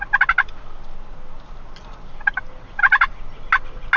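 Wild turkey gobbler gobbling: a few quick rattling gobbles, followed near the end by two short, sharp single notes.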